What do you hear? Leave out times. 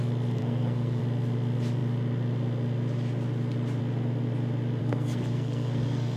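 Sanyo microwave oven running, a steady low electrical hum.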